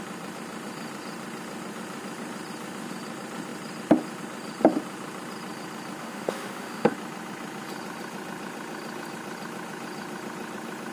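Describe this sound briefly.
A vehicle engine idling steadily, with a few sharp knocks.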